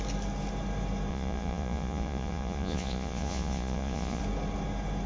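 A steady low machine hum with a few held tones, with faint clicks and scrapes soon after the start and again about two and a half seconds in as spoonfuls of curd are dropped onto raw chicken pieces in a plastic bowl.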